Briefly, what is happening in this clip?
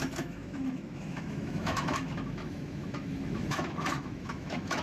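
Hydraulic breaker on a JCB 3DX backhoe loader hammering concrete in several bursts of rapid, evenly spaced blows, with short pauses between them. The backhoe's diesel engine runs underneath throughout.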